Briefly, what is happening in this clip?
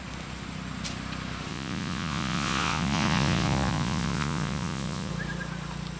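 A motor vehicle passing by.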